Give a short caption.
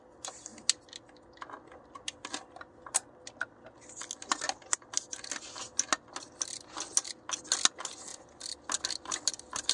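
Hand ratchet wrench clicking in long runs of rapid clicks, with a few sharp metal tool clinks and short pauses between the runs.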